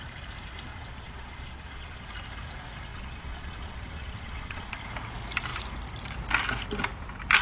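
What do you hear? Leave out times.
Lake water poured from a white five-gallon plastic bucket through a cloth pre-filter into another bucket, a steady trickle.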